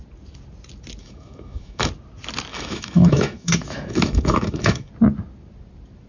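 Hands rummaging through a pile of metal costume jewelry: chains, bangles and pendants clinking and rattling against each other, with some rustling and crinkling, in a few short bursts from about two seconds in, then quiet for the last couple of seconds.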